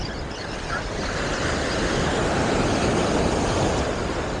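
Surf washing up the beach with wind on the microphone; the wash swells about one and a half seconds in and eases off near the end.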